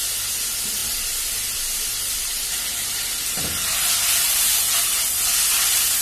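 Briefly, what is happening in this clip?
Chopped lamb and lamb tail fat frying in oil in a frying pan.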